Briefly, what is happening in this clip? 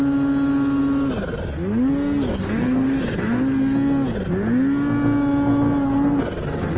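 Snowmobile engine revving hard in deep powder.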